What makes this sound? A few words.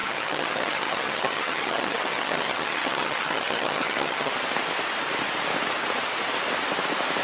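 rain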